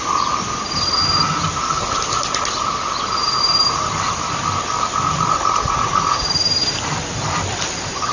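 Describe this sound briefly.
Wild animal calls.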